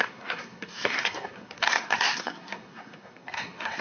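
Clear plastic pack crinkling and rustling as hands rummage in it, with small irregular clicks and crackles.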